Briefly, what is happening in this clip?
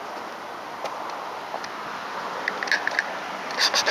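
Steady hiss of street traffic.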